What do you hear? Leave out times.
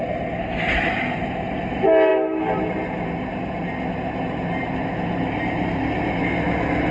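Norfolk Southern GE ES44AC diesel-electric locomotive 8103 approaching and passing with a freight train, its engine rumble growing louder as it nears.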